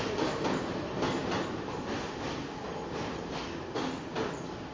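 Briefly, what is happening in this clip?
New York City subway train passing a station platform at speed.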